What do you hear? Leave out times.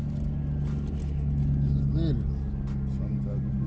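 Steady low running hum of a parked car heard from inside the cabin.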